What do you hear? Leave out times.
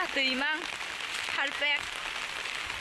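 Rain pattering steadily on an open umbrella held overhead, a constant hiss dotted with fine drop ticks.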